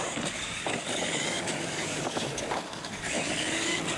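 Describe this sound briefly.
Radio-controlled monster trucks racing on concrete: a steady high whine and hiss of motors, gears and tyres, broken by many sharp knocks and clatters as the trucks hit and land off the ramps.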